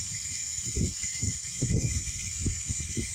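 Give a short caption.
Wind buffeting the microphone in irregular low rumbles, over a steady high hiss.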